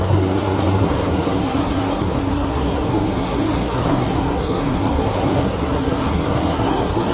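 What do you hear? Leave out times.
Heavy machinery running steadily: a low rumble under a constant hum that does not change pitch.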